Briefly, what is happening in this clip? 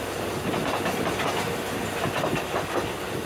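Narrow-gauge train running along the line: a steady rolling rumble with the wheels clattering over rail joints in irregular clusters of clicks.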